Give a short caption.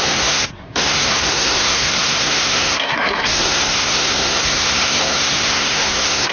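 Loud, steady white-noise static hiss, cut by a few brief sudden gaps.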